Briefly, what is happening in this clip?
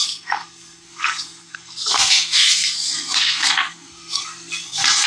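Scattered short, sharp noises over a steady low hum on an old lecture-hall tape recording.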